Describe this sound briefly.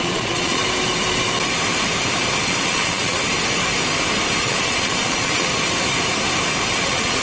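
Steady cockpit noise inside a Tornado GR4 in flight: hiss from its twin RB199 turbofan engines and the airflow.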